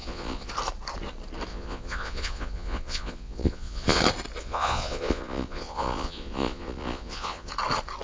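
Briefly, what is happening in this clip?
Crunchy biting and chewing of purple frozen foam ice.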